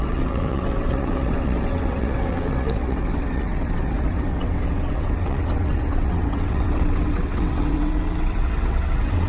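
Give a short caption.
Heavy diesel earthmoving engine running steadily at a low, even pitch.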